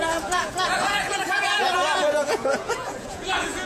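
Several people talking and chattering over one another, no words clear enough to transcribe.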